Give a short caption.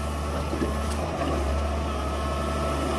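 Hydraulic breaker on a Doosan DX530LC-5 excavator hammering rock in rapid, continuous blows, over the excavator's engine running under load. This is a test run after a repair.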